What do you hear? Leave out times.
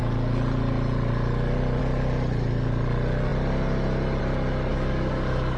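Can-Am Outlander ATV engine running under throttle, its pitch rising and falling as the throttle is worked.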